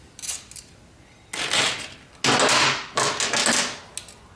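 Metal hand tools clattering and clinking together on the workbench as they are picked through, in a few quick bursts, the loudest a little past the middle.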